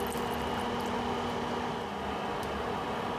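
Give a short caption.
A pot of corn and shrimp soup boiling on the stove: a steady hiss and bubbling.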